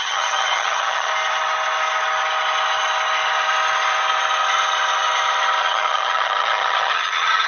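An HO-scale model diesel locomotive's sound-decoder horn, modelled on a GE C44-9W, blows one long chord for about seven seconds. Under it runs the steady rattle and scrape of the model train rolling on the track.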